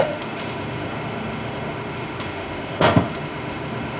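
A stainless steel mixing bowl with a wire whisk in it set down on the table about three seconds in: one sharp metal clank that rings briefly. A small clink comes just after the start.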